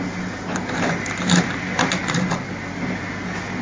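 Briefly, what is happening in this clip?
Small sharp plastic clicks and taps from handling the BRIO toy locomotive's battery cap and an AA battery.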